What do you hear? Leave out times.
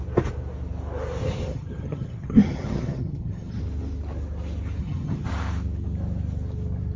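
A boulderer climbing.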